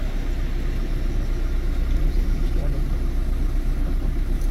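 A steady low rumble, such as an idling vehicle engine makes, with a few faint ticks.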